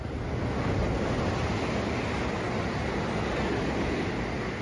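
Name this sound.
rushing noise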